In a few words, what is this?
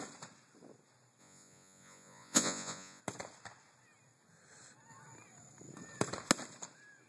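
fireworks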